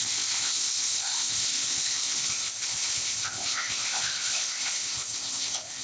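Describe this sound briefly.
Chopped onion, ginger and garlic sizzling steadily in hot oil in a kadhai, with a steel ladle scraping and clicking against the pan as it is stirred.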